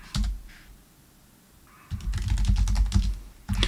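Typing on a computer keyboard: a couple of keystrokes, a pause of about a second, then a quick run of keystrokes.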